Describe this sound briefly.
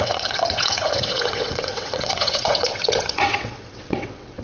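Cornflour slurry poured in a thin stream into boiling chicken soup, the liquid splashing and bubbling into the pot.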